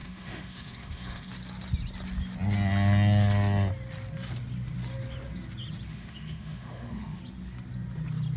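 Dairy cow mooing once, a low call lasting a little over a second, about three seconds in.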